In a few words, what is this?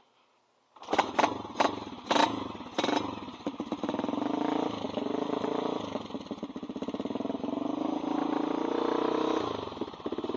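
motorcycle engine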